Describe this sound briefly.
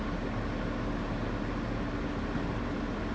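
Inside a moving New York City R160 subway car.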